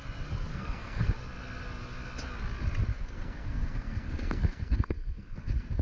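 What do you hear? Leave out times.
Dirt bike engine running under changing throttle while riding over rough grassy ground, with knocks and thumps from the bumps.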